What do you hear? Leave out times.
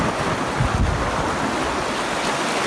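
Shallow river rapids rushing and splashing right around a packraft's bow as it runs through a rocky riffle.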